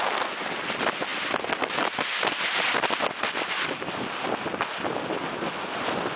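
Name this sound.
wind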